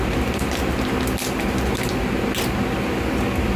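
A few short clicks and crinkles of a sheet face mask packet being handled, the loudest about a second in, over a steady low room hum.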